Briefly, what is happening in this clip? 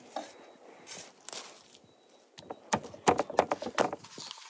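A kitchen knife cutting through sturgeon pieces and citrus fruit, its blade knocking sharply again and again on a wooden cutting board.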